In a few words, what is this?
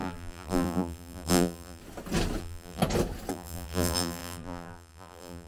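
footsteps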